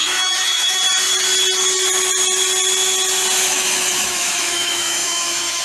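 Small electric motor of a homemade window-climbing robot running at speed: a loud, steady high whine, with scattered small clicks.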